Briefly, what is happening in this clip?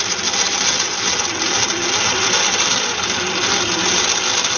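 Merkur construction-set model of one cylinder of a K8S310DR locomotive diesel engine running, its steel strips, gears, rocker arms and valve gear making a steady, dense metallic clatter of many fine clicks.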